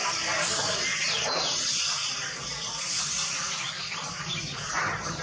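Steady outdoor background hiss with a few faint, brief clicks and chirps.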